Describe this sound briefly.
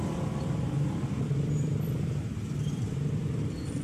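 Vehicle engine and road noise, a steady low drone.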